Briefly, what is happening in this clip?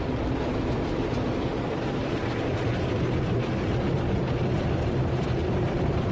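Ryko SoftGloss XS 2 car wash running, heard from inside the car: cloth brushes spinning and slapping against the car with water spraying, a loud steady wash noise over a low hum.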